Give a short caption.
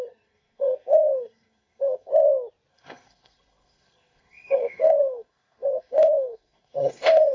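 Spotted dove (tekukur) cooing.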